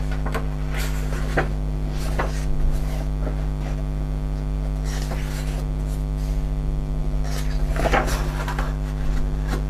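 Pages of a thick paperback comic being turned and handled by hand: soft paper rustles and brushes every second or two, over a steady low electrical hum.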